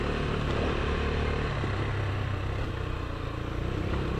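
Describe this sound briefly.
AKT TT DS 200's single-cylinder engine running while the bike is ridden along a dirt trail, its pitch rising and falling with the throttle over a steady rushing noise.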